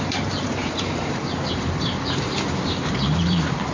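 Birds chirping: short high chirps, several a second, with one sharp click about a third of a second in.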